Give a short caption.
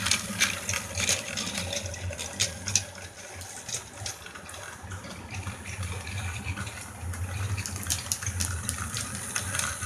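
Plarail-type battery toy train running around a plastic track loop: a small electric motor whirring steadily while the wheels and couplings rattle on the plastic rails, getting louder and quieter as it goes round.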